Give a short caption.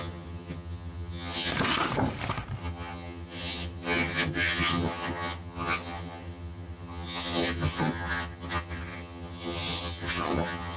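Pages of a glossy photobook being turned and handled by hand: faint paper swishes and rustles, several separate page turns.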